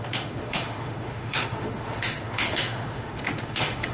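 About a dozen sharp clicks at an uneven pace from a clerk working at a wooden desk, like typewriter keys or abacus beads. The loudest come about one and a half seconds in and just before the end, over a low steady hum.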